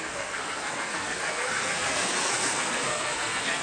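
Steady hissing background noise that swells a little towards the middle and eases off again.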